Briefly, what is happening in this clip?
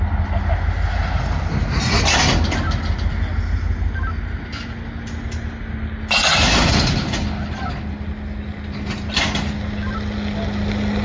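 A slow-moving freight train with a diesel locomotive running.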